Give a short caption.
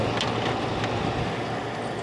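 General Electric 5500 BTU window air conditioner running with its compressor and fan on: a steady hum and rush of air. The compressor is running normally, cooling the whole coil. A few light clicks come through.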